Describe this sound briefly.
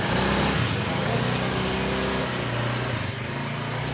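A motor vehicle engine running steadily.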